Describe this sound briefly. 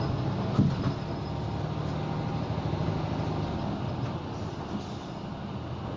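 Running sound of a 2001 Hino KL-HU2PMEA city bus heard on board: its diesel engine pulling and easing off, its note rising and falling as the manual gearbox is shifted.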